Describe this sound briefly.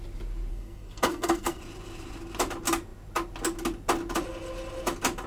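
Pioneer CT-P720WR cassette deck's transport mechanism clicking and clunking again and again as its buttons are pressed, in irregular clusters over a steady hum. The mechanism will not go into fast forward or rewind: a lever arm is not quite latching over its clip.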